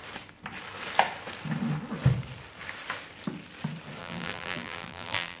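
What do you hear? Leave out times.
Thin clear plastic bag crinkling and rustling as it is pulled off an electric foot massager.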